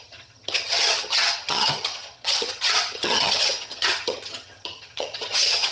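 Nerf Mega Cycloneshock blaster being primed and fired over and over: a quick string of sharp plastic clacks and puffs, two or three a second.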